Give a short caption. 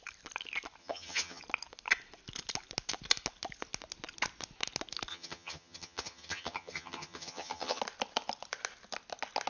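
Close-miked lip gloss sounds: applicator wands worked in and out of their tubes and sticky, wet smacking of glossed lips, a rapid string of small clicks.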